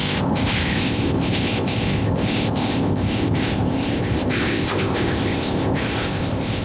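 Paper towel rubbing across the oiled flat-top of a Blackstone griddle in steady wiping strokes, spreading oil to season the cooking surface.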